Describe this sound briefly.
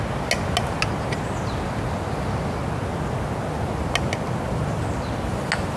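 Camp cookware being handled: a string of separate clinks and knocks of pots, lid and utensils, some with a short ring.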